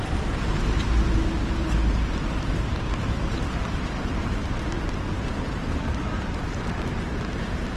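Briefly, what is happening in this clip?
Wet city street ambience in light rain: a steady hiss of rain and traffic on wet road, with a low rumble of wind on the microphone.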